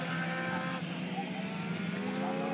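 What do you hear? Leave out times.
Several Legends race cars with high-revving Yamaha motorcycle engines racing past, their overlapping engine notes rising and falling through gear changes.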